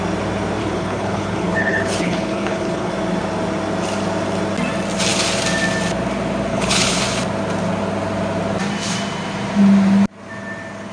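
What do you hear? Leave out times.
Steady hum of a running appliance.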